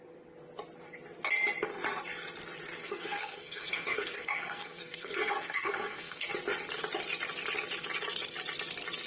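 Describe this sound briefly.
Whole spices (star anise, bay leaves, cinnamon, cumin) sizzling and crackling in hot ghee in an aluminium pressure cooker, with a spoon stirring and clinking against the pot.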